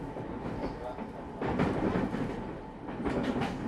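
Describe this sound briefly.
JR East 209-500 series electric train running, heard from inside the car with the air conditioning on: a steady running rumble.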